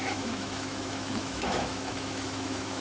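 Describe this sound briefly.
Induction hob humming steadily under a pan of simmering sauce. A few sharp knocks stand out over it.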